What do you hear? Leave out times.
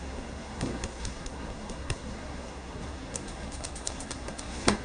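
Scissors snipping hair in scattered sharp clicks.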